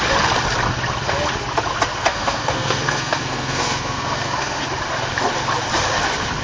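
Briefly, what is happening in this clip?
Water splashing and lapping around a hand held in a shallow pool while a large eel swims up to it, with small clicks, over a steady low hum.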